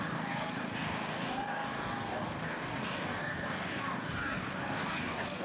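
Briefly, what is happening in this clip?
Small engines of decorated parade go-karts and a four-wheeler running steadily as they drive past, under a crowd of spectators calling and shouting.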